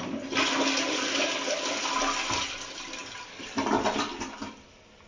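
Sterling Windham toilet flushing: water rushes in suddenly and swirls down the bowl, with a second surge about four seconds in before it fades.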